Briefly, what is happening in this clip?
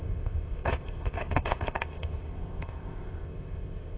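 Steady low rumble of road noise inside a moving car.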